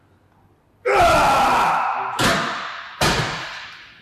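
Heavily loaded plate-loaded leg press clanking at the end of a set: a loud bang about a second in, then two sharper metal clanks, each fading away, mixed with the lifter's gasping breath.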